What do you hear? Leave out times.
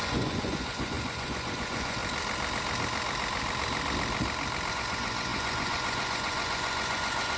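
Scania R tractor unit's inline six-cylinder diesel engine idling steadily, heard close up at the open engine bay.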